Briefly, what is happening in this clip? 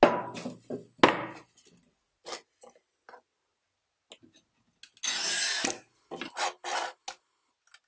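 Pieces of smalti glass clicking and clinking against each other and against the wooden table and iron hardie as they are handled.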